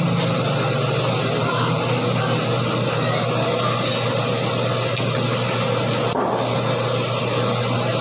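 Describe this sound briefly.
A steady low mechanical hum.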